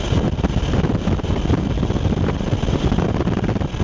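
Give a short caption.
Steady engine and rotor noise of a UH-60 Black Hawk helicopter in flight, heard from aboard: a constant low rumble with faint steady high-pitched whine above it.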